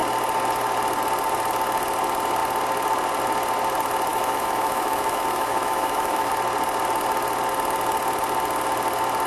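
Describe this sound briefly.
Film projector running: a steady mechanical whir with a constant hum, unchanged throughout.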